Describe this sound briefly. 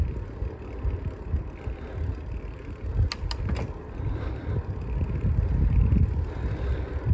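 Bicycle riding along an asphalt street.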